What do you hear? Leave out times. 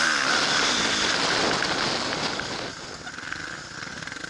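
Motocross bike engine under hard riding, heard from the rider's helmet camera.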